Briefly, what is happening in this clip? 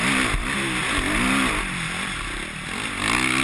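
Dirt bike engine revving up and down over and over as the throttle is worked along a rough trail. A few sharp knocks stand out early on the ride.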